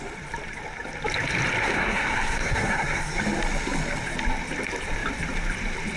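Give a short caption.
Scuba regulator exhaust bubbles heard underwater: a fizzing, gurgling crackle of divers' exhaled air.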